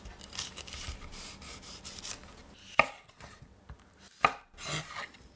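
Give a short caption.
Chef's knife slicing and chopping a red bell pepper on a wooden cutting board, with irregular knocks of the blade on the board.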